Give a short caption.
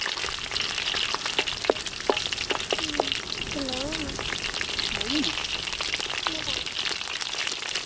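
Shrimp, squid and egg frying in hot oil in a wok: a steady, loud sizzle.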